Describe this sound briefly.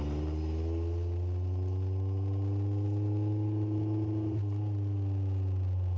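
Honda Civic EF sedan's engine heard from inside the cabin.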